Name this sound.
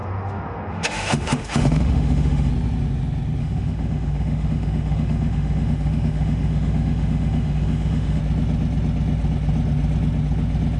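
motorcycle engine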